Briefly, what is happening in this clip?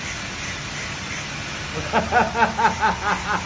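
A man laughing.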